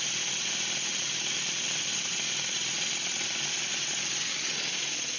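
Small Weir-type shuttle-valve steam feed pump test-running on compressed air, giving a steady hiss of exhausting air as it runs smoothly. The sound cuts off suddenly near the end.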